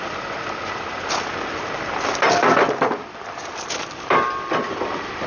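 Wooden trailer loading ramps being lifted and handled against a flatbed trailer: a burst of clattering knocks about halfway through, then a single clank near the end that rings briefly.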